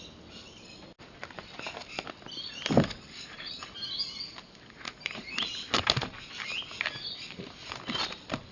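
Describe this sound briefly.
Thick foil paydirt pouch crinkling and rustling as it is handled, cut open and pulled apart, with scattered small clicks and taps.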